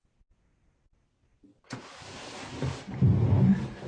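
Rustling, rumbling noise on a video-call participant's open microphone. It starts suddenly about two seconds in and is loudest near the end.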